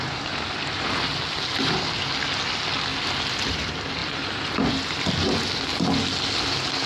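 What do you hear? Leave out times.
Lamb liver with onions and peppers sizzling in oil and sauce in a non-stick wok while being stirred.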